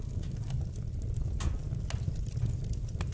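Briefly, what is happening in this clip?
Wood fire in a fireplace crackling: irregular sharp pops and snaps over a steady low rumble, with a few louder pops standing out.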